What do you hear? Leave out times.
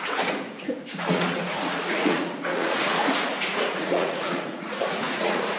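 Footsteps wading through water, with irregular sloshing and splashing one after another.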